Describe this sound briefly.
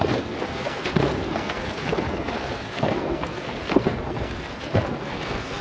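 Dragon boat crew paddling in unison.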